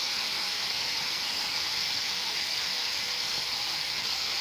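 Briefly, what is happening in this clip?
Band sawmill running, its blade sawing lengthwise through a mahogany beam: a steady, high-pitched hiss and whine.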